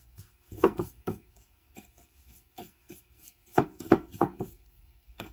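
A metal spoon pressing and scraping crumbly cookie-crumb crust into a pie dish: a run of short scrapes and taps, in clusters about half a second in and again around three and a half seconds in.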